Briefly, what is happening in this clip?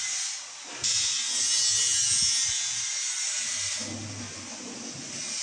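A loud, steady hiss in three long stretches with short breaks, with a few faint low bumps from the cabinet door and drawer being handled.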